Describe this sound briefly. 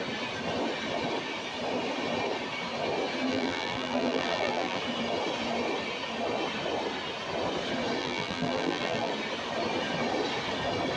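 Rajdhani Express passenger train, hauled by an electric locomotive, passing close by at speed.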